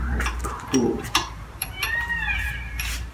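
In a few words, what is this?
hand tools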